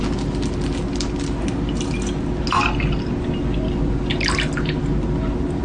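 Soy milk poured from a carton into a glass mug: liquid splashing and glugging, with one sharp splash about two and a half seconds in and two smaller ones later.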